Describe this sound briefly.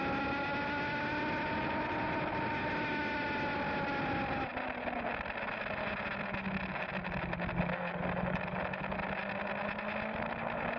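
Suzuki GSX-R750 sport bike's inline-four engine at speed, heard from its onboard camera under heavy wind rush.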